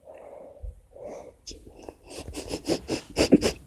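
A person's breathy, wheezing vocal sounds: a few soft puffs of breath, then a quick run of short, sharp breathy bursts from about halfway through.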